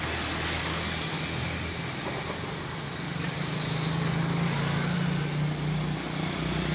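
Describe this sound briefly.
Motor vehicle engine noise from passing traffic, a low rumble that swells and fades several times.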